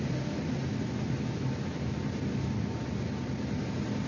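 Steady drone of a passenger boat's engine under way, mixed with the rush of its churning propeller wake.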